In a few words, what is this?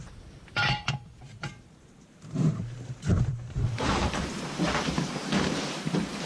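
tool clinks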